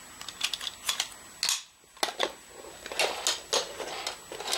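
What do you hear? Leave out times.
Hard PLA plastic parts of a 3D-printed toy crossbow being handled and fitted together: irregular clicks, taps and light knocks of plastic pieces, with faint handling noise between them.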